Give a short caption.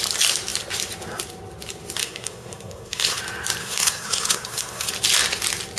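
A shiny trading-card pack wrapper being torn open and crinkled in the hands, with irregular crackles throughout.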